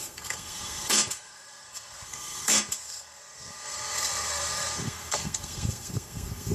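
A nail gun fires twice, about a second and a half apart, driving nails into plywood, each a sharp shot with a short ring. These are followed by a quieter steady hum and low knocks of wood being handled.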